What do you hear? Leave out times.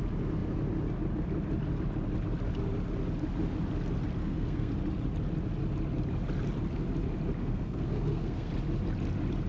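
Boat engine running steadily, a constant low hum, with water noise and wind on the microphone.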